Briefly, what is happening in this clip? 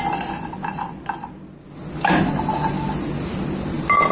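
Mixed nuts (almonds, cashews, walnuts) stirred while dry-roasting in a frying pan. The spatula and nuts clatter against the pan in quick runs of clinks and scrapes, and the pan rings, over a steady low hum.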